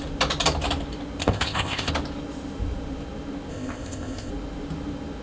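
Typing on a computer keyboard: a quick run of keystrokes for about two and a half seconds, then a few scattered clicks, over a low steady hum.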